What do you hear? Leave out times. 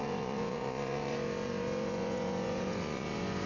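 Pipeline pigging demonstrator's pump motor running: a steady mechanical hum with several held tones as the pig is driven along the clear pipe.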